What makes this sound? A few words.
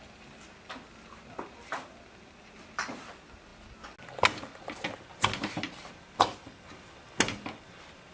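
dough kneading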